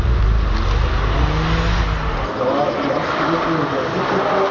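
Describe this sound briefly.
A small hatchback being driven hard through a slalom cone course: the engine runs under load and the tyres squeal in the corners.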